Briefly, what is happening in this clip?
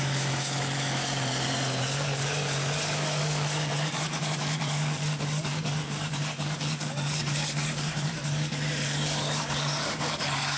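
Farm tractor's diesel engine running at full load, pulling a weight-transfer sled, with a steady low drone.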